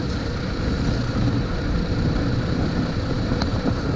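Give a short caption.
Toy RC monster truck driving on asphalt, heard from a camera mounted on the truck: its electric motor and gears whine, rising and falling in pitch as the throttle changes, over a heavy rumble of tyres and chassis vibration.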